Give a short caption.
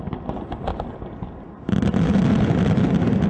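Aerial firework shells bursting in a steady run of sharp bangs and crackle.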